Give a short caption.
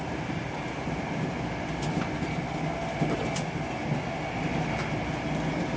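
Interior running noise of an InterCity 225 Mark 4 coach at speed: a steady rumble of wheels on rail with a faint, steady high whine.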